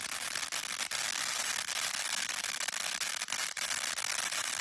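A lit firework hissing and crackling steadily as it sprays sparks, with scattered sharper crackles and no bangs.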